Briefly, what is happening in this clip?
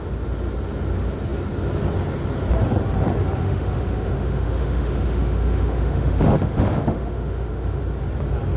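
Steady low rumble of a moving vehicle heard from inside.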